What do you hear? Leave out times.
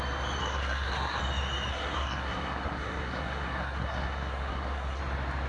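Metrolink train's EMD F125 diesel locomotive running steadily at a station platform: a constant low engine drone under a steady wash of rail and background noise.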